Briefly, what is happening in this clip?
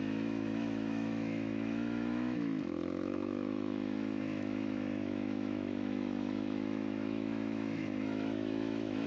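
Honda CRF250L's single-cylinder four-stroke engine running under way on a dirt trail, its pitch rising and falling again and again with the throttle.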